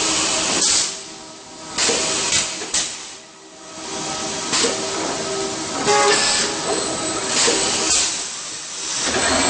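Robotic assembly-cell noise: short bursts of compressed-air hiss and several sharp clunks from pneumatic clamps and robot grippers working on a sheet-metal panel fixture, over steady machinery noise.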